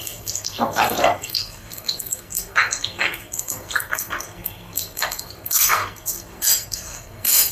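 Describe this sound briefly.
Hot oil sizzling in a nonstick frying pan as shallow-fried paneer cubes are lifted out with a spatula, with small scrapes and taps of the spatula on the pan.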